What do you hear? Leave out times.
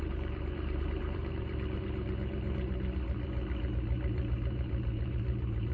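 1998 Jeep Grand Cherokee 5.9's V8 exhaust, running through a Hellcat Charger factory muffler and resonator with no catalytic converter.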